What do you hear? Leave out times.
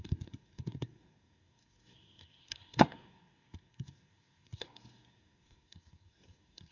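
Computer keyboard keys clacking in irregular bursts as code is typed, with several louder single key strikes and quiet gaps between bursts.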